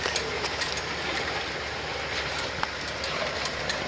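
Jeep driving slowly on a dirt trail: a steady low engine and drivetrain rumble with scattered small clicks and knocks from the vehicle and trail.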